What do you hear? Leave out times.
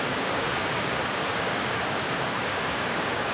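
Heavy tropical-style downpour: rain falling hard and steady in a loud, even hiss that does not let up.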